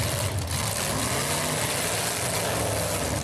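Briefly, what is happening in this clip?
Several demolition derby cars' engines running loud and hard together, the pitch wavering up and down as the drivers rev and work the throttle while they manoeuvre and push against each other.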